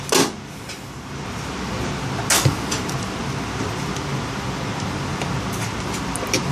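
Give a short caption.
Scattered light clicks and taps of a Samsung Galaxy S Advance's small plastic and metal parts being handled and fitted as the phone is reassembled, over a steady low hum.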